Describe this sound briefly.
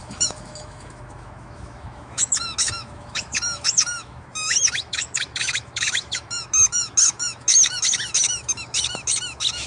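A dog's rubber squeaky toy squeaking over and over.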